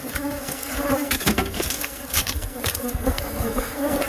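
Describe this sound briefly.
Loud, steady buzzing of a defensive colony of Africanized honey bees swarming around their nest in a vehicle tailgate, with scattered knocks and rustles of handling on top.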